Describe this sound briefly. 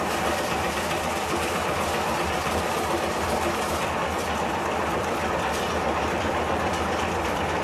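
Electric meat grinder running steadily under load as it grinds chikki (peanut brittle), its motor hum mixed with the continuous crunching of the brittle being crushed and forced out through the cutting plate.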